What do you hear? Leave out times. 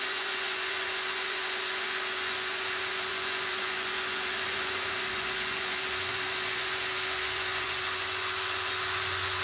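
Cordless drill running continuously at a steady speed, a held motor whine over the grinding of its bit boring into a rusted steel screw to drill off the head.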